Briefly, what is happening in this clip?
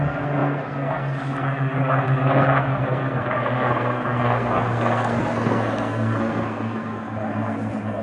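Rolls-Royce Griffon and Merlin V12 piston engines of a Spitfire and a Hurricane flying past together in formation.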